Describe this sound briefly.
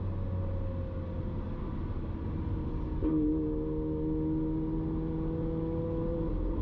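Ferrari 458 Spider's naturally aspirated V8 running at highway cruising speed. The engine note holds steady or drifts slowly, with a few abrupt shifts in pitch.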